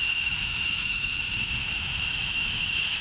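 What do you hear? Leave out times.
F-22A Raptor's jet engines idling on the ramp: a steady high-pitched turbine whine with two held tones over an uneven low rumble.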